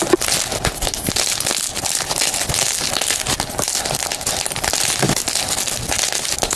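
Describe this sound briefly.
Blocks of gym chalk crushed by hand, a dense unbroken run of crunches and crackles played at double speed.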